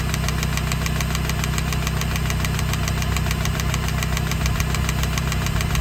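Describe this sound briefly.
Diesel engine of a Bobcat E32i mini excavator idling steadily.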